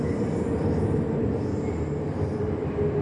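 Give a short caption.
Retro Moscow metro train running in the tunnel, heard from inside the carriage: dense wheel-and-track rumble under a steady whine.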